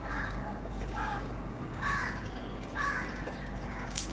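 A bird calling four times, about a second apart, with a sharp click near the end.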